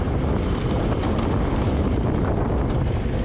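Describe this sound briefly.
Mini buggy's 196cc single-cylinder OHV engine running steadily under load as the buggy is driven along a dirt track, with road and wind noise.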